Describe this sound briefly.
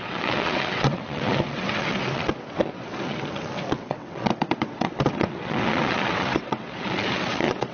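Aerial fireworks display: shells bursting one after another, many sharp bangs and crackles, with dense clusters of rapid pops several times.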